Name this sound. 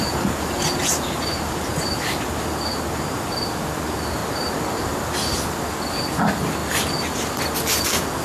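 insect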